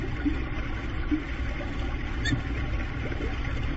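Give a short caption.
Steady low rumble with a faint hum.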